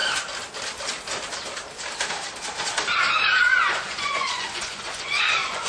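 Caged fur-farm animals calling: several short, high calls that bend and fall in pitch, near the start, a little past halfway and near the end, over a scatter of faint clicks.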